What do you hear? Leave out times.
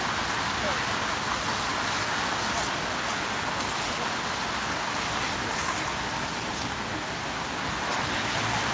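Steady city traffic noise mixed with indistinct talk from people standing close by.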